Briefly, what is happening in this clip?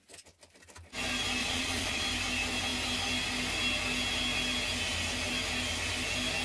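Scattered clicks and knocks of a ball bearing and a small turned metal part being handled and fitted together.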